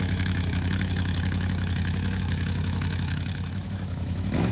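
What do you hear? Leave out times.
Mud-racing vehicle engine revving, its pitch rising and falling.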